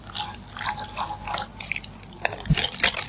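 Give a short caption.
Close-up kitchen preparation sounds.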